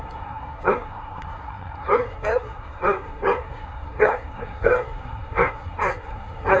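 Dog barking in repeated single barks, about a dozen at uneven spacing, one to two a second.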